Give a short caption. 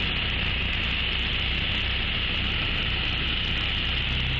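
Piper PA-38 Tomahawk's four-cylinder Lycoming engine and propeller running steadily, heard loud from inside the cabin during the descent to land.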